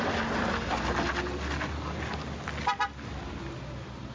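Vehicle engine running, slowly fading, with a short horn toot about three seconds in.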